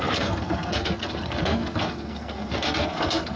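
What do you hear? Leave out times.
JCB tracked excavator's diesel engine running steadily under load as its bucket digs into a rocky hillside.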